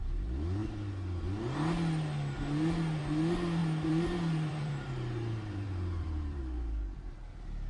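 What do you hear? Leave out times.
Alfa Romeo Giulietta's 1.75 TBi turbocharged four-cylinder petrol engine revved while stationary.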